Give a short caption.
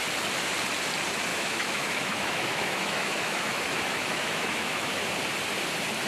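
Small mountain waterfall cascading over rocks close to the microphone: a steady rush of falling water.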